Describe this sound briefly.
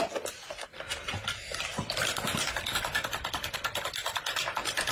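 Small metal spoons stirring and clinking against glass mugs of corn soup.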